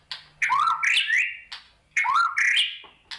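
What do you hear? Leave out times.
White-rumped shama (murai batu) singing loudly.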